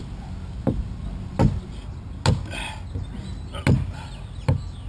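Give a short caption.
Adze blade chopping into the side of a log being hollowed into a dugout canoe.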